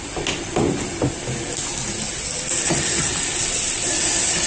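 Chicken breast pieces in a frying pan beginning to sizzle as the pan heats, the hiss growing slowly louder. A wooden spatula knocks against the pan a few times as the chicken is stirred.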